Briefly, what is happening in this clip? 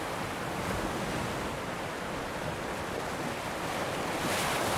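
Ocean surf washing onto a beach.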